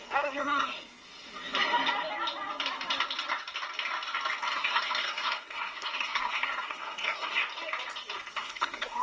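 Small audience clapping and cheering, with voices calling out over the applause.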